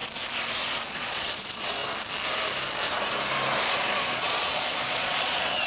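Four-turbo, three-stage turbocharged IHC 1086 pulling-tractor diesel running flat out under load as it drags the weight sled, with a high steady turbo whine. Near the end the whine falls away as the engine comes off full power.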